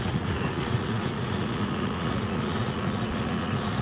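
Heavy diesel engines of a wheel loader and the loaded dump truck it is towing, running steadily under load through mud. A thin high whistle comes and goes over the engine sound.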